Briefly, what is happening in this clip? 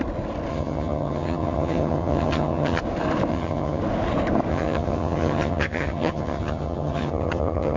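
Skateboard wheels rolling on asphalt: a steady rumble with occasional sharp clicks and knocks.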